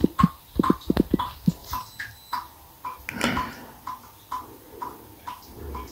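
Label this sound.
phone typing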